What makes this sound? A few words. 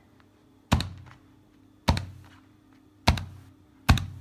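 staple gun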